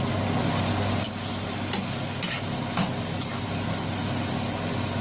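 Pork, tomatoes and shrimp paste sizzling in a nonstick frying pan as a spatula stirs them, with a few light clicks of the spatula against the pan. A steady low hum runs underneath.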